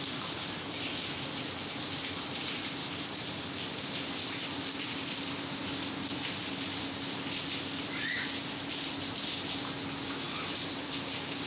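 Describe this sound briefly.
Heavy rain pouring down onto a flooded yard, a dense steady hiss of drops splashing into standing water on paving and grass. A faint steady hum sits underneath.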